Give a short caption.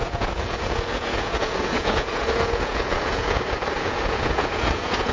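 Hitachi Zaxis crawler excavator working in wet soil: its diesel engine runs steadily under load with a constant whine from the machine, and a few low knocks.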